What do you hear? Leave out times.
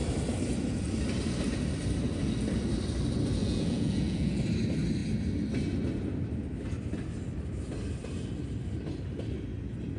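Freight train rolling past, with a steady low rumble and the clickety-clack of its cars' wheels over the rail joints.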